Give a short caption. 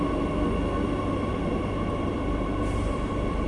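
Madrid Metro train arriving at an underground station and drawing up alongside the platform, a steady rumble with a high whine.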